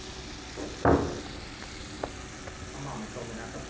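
Catfish fillets frying in a pan of hot oil, a faint steady sizzle. A short sharp sound comes about a second in, and a small click just after two seconds.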